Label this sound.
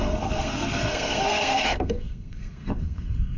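cordless drill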